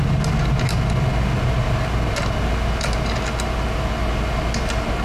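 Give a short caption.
Hex wrench clicking in a truss rod nut as a new nut is turned onto a Fender Stratocaster's truss rod. The light metal clicks come at irregular intervals over a steady low hum.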